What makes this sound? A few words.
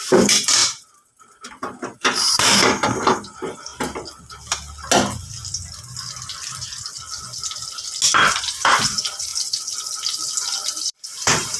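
frying garlic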